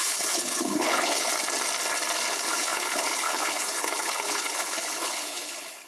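Crane commercial toilet with a flushometer valve flushing: a loud, powerful rush of water swirling through the bowl, fading out about six seconds in.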